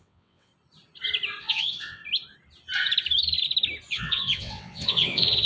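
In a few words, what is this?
prinia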